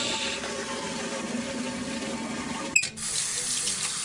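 Water running, as from a sink tap, in two stretches: a steady run, a short break with a click about three seconds in, then a brighter run.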